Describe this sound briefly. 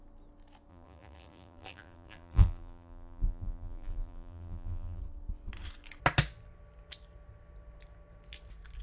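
Eggs being cracked one after another into a ceramic bowl: sharp cracks of breaking shell.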